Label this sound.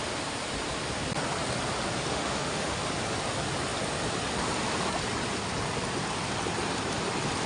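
waterfall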